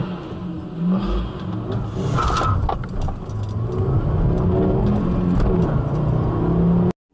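Car engine revving, its pitch rising and falling, over road noise; the sound cuts off abruptly near the end.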